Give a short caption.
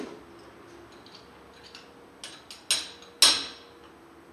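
Hammer blows on steel at a truck's wheel hub during brake work.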